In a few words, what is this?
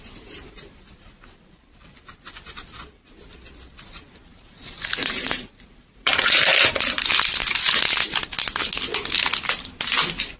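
plastic packaging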